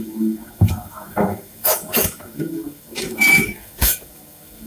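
Metal clinks, scrapes and knocks of an aluminium pressure cooker being handled on a gas stove. The sharpest knock comes about four seconds in.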